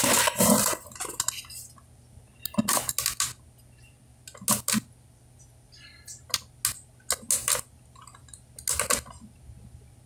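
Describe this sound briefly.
Irregular clicks, taps and short scrapes from a metal-cased single-DIN car radio being gripped and turned over in the hands.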